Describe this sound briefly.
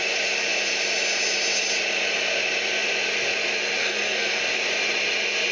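Electric circular saw fitted with a wood-cutting blade, running at full speed with a steady hum and a few brief harsher stretches.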